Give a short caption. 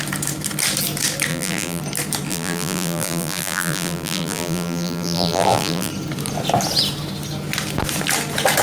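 Chocolate being grated on a metal box grater.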